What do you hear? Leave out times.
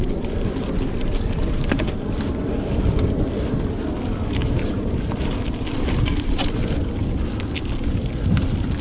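Wind buffeting the microphone as a single-speed mountain bike rolls fast down rocky dirt singletrack, with frequent short clicks and rattles from the bike jolting over rocks and roots.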